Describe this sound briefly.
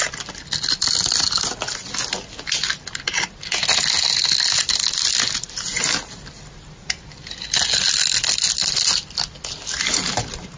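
Blade cutting and scraping across a bar of soap scored into a grid, shaving it off in small cubes with a crisp crackling.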